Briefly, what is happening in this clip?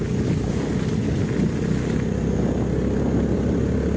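A motor vehicle's engine running steadily.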